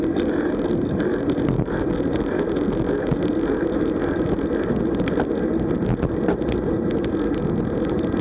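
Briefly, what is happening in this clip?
Wind rushing over the microphone of a camera mounted on a moving road bike, with steady road noise and frequent small knocks and rattles.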